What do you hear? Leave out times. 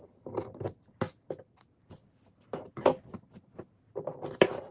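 Scissors snipping through layered tulle in runs of quick cuts, with the fabric rustling as it is smoothed flat.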